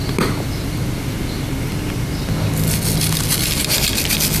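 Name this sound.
food toppings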